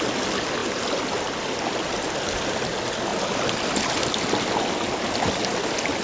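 River water flowing, a steady, even rush, with a few faint clicks about three and a half and five and a half seconds in.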